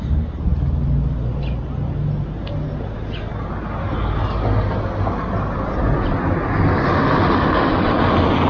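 Street traffic: a low steady rumble, then a car's engine and tyres swelling as it passes close by in the second half.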